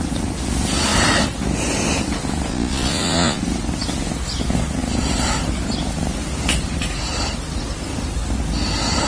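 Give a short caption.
A fluffy white long-haired kitten purring faintly, a low steady rumble, while it is being petted.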